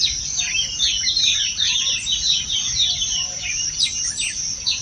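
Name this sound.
birds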